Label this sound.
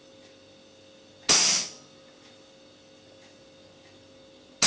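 air rifle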